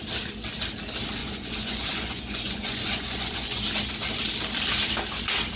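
Plastic wrapper on a rolled refrigerated pie crust rustling and crinkling as hands work at getting it open, with one sharp click near the end.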